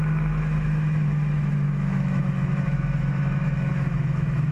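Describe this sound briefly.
Kawasaki ZX-10R's inline-four engine running hard at road speed, heard from a camera on the bike.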